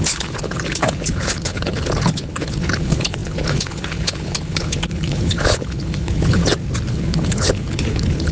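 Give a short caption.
Close-miked chewing of fresh fruit, pomegranate arils and spoonfuls of a pink milky strawberry dessert, with many small crisp crunches and wet mouth sounds.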